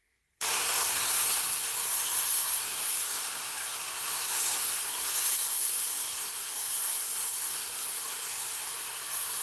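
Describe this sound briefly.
Belt grinder running with a steel knife blade held against the belt to grind its bevels: a loud, steady grinding hiss over the motor's hum.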